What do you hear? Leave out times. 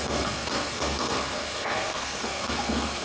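Wire cage mesh clicking and rattling as kittens climb and claw at it: a run of irregular sharp clicks.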